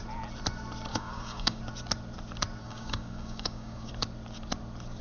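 Yu-Gi-Oh trading cards being flipped through by hand one at a time, each card giving a short click, about two a second, over a steady low hum.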